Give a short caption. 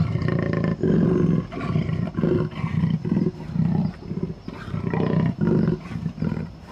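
A hippopotamus gives a run of loud, deep, pulsed grunts.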